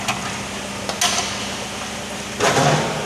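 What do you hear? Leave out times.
Automatic 5-gallon water bottling machine running.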